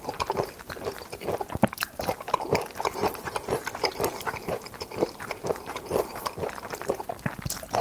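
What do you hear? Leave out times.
Close-miked chewing of carbonara spaghetti: wet, smacking mouth sounds made of many quick irregular clicks.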